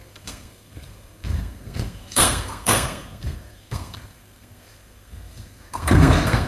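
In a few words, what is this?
table tennis ball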